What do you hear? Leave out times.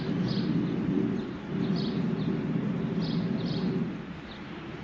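Leaf blower running while it blows packed dryer lint out through the dryer vent duct.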